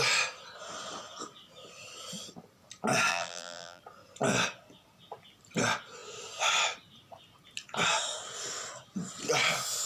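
Sharp, hissing breaths drawn and blown through the mouth every second or so, the panting of people burning from eating raw green chilies.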